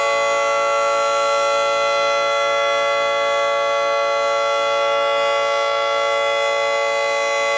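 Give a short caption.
Federal Signal 2T22 dual-tone outdoor warning siren sounding a steady chord held at constant pitch and level, as a routine test signal.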